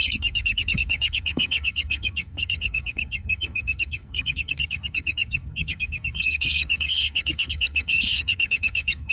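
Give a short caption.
Kingfisher nestlings in a burrow nest calling nonstop, a fast train of high chirps typical of chicks begging for food.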